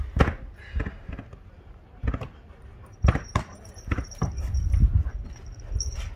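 A run of sharp thumps and knocks, one to three a second, from balls and a child bouncing on a trampoline mat, with a Labrador puppy whimpering among them.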